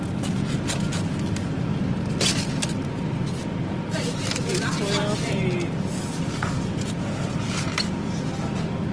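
Steady low hum of a supermarket refrigerated display case, with a handful of sharp clicks and taps from egg cartons being picked up and handled. Faint voices come in briefly about halfway through.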